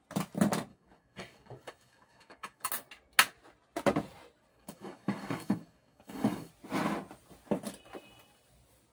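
Handling noise: irregular knocks, taps and scrapes as cables, a backlight tester and a plastic power strip are moved about and set down on the back of a flat-screen TV panel. The sharpest knock comes about three and a half seconds in.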